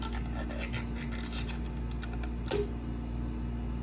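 A rubber balloon scratching and rubbing under fingers as it is worked over the neck of a bottle, with one sharp snap about two and a half seconds in.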